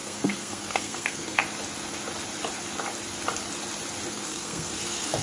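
Butter sizzling steadily in a frying pan with garlic, scallion and onion, while a wooden spoon stirs, knocking and scraping against the pan now and then.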